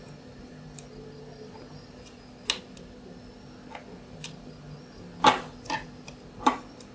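Utility knife blade cutting leather on a glass plate: faint scraping with a few short sharp clicks, most of them in the second half.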